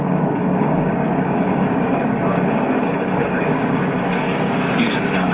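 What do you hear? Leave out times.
Recorded launch roar of space shuttle Discovery's rocket engines: a steady, dense rumble played back through loudspeakers into a room, with faint voices over it.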